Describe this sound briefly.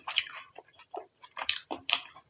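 Close-miked eating sounds: a man chewing noodles eaten by hand, with many short wet mouth smacks and clicks.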